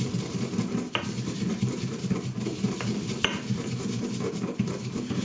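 Coriander seeds being crushed with a pestle in a mortar: steady grinding with a few sharp clinks of the pestle against the mortar.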